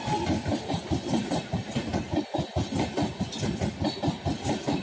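Indian Railways passenger coaches of an express train passing at speed, with a rapid, even clickety-clack of wheels over the rail joints.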